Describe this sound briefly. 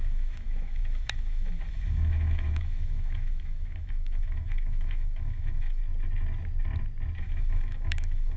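A 2015 Jeep Wrangler Sport's 3.6-litre V6 and drivetrain running as it drives along a muddy trail, heard as a steady low rumble through a hood-mounted camera, with sharp ticks now and then.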